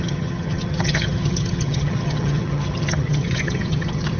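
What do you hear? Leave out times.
Tap water running in a thin stream from a sink faucet and splashing onto plastic toys in the basin, with a few faint clicks.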